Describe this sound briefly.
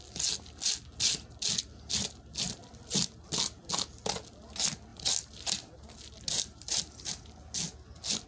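A blade scraping the scales off a large fish on a wooden chopping block.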